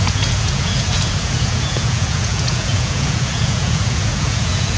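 Steady outdoor background noise: a low rumble with a fainter hiss above it, with a few faint ticks in the first few seconds. It is typical of wind on the microphone.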